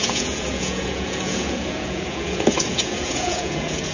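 Metal spoon scooping rice from a plastic food container, with a sharp click about two and a half seconds in and a smaller one just after, over steady background noise.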